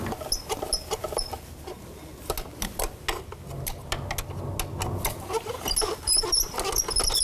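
Light metallic clicks and taps, scattered and busier near the end, as a hand tool works the mounting bolts of a new oil filter housing into a Chrysler 3.6 engine to start their threads.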